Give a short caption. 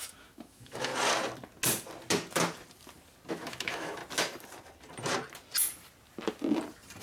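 Tools and metal engine parts clinking and knocking as they are handled and set down on a metal workbench.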